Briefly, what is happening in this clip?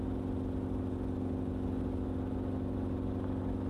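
Enstrom helicopter in flight, heard from inside the cockpit: a steady drone of engine and rotors with a constant low hum, holding at one level.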